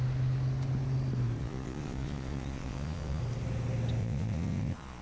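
A steady low motor hum, dropping slightly in pitch about a second in and cutting off suddenly near the end.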